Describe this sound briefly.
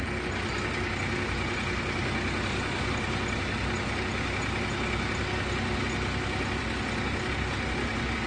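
Massey Ferguson 5245 tractor's diesel engine running steadily while driving on the road, heard loud and close from the driver's seat.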